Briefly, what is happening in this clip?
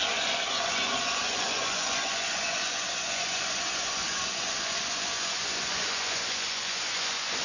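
LNER A4 Pacific No. 4464 'Bittern' coming slowly into the platform.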